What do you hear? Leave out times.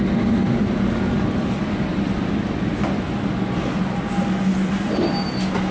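A London Underground Metropolitan line train running, heard from inside the carriage: a steady low rumble of wheels and running gear.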